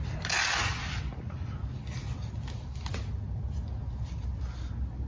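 A blood flow restriction air cuff's strap is pulled around an upper arm and fastened, with one short rasping rip about half a second in. Faint handling clicks and rustles follow over a low steady hum.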